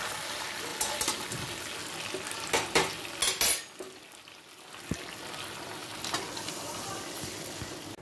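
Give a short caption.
Metal spatula stirring and scraping fried fish heads and boiled moong dal in a sizzling pan.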